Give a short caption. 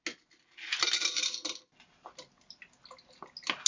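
Ice cubes clicking in a tall glass as a blue lemonade drink is poured over them from a carton.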